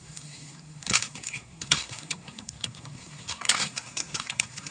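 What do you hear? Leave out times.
Light, scattered clicks and rattles of a small plastic Lego brick model being handled and turned in the hand.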